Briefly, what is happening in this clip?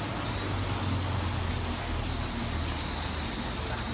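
City street traffic.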